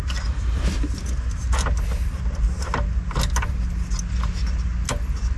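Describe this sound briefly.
Scattered light clicks and rattles of a replacement ignition lock cylinder being fitted and pushed into the steering column housing of a 2001 Chevy S10, over a low steady rumble.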